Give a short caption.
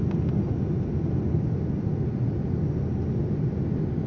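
Boeing 787-9's GEnx-1B turbofan engines at climb power, heard from a window seat inside the cabin: a steady, deep engine and airflow rush with a faint steady hum above it.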